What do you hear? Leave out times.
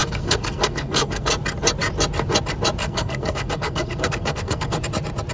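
Scratch-off lottery ticket's coating being scraped off with rapid, repeated back-and-forth strokes of a hand-held scratcher, easing off briefly a couple of times.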